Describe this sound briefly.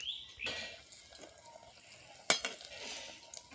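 Batter-dipped spinach leaf frying in hot oil in a kadai.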